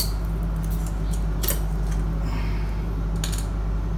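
Metallic clicks and clinks from a motorcycle headlight's chrome rim and glass lens-and-reflector unit being handled and separated: a few sharp clicks, the loudest just after the start. A steady low hum runs underneath.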